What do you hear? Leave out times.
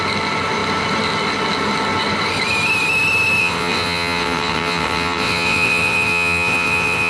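Pratt & Whitney metal lathe running under power, its gearing whining steadily, while the cutting tool squeals against the spinning workpiece.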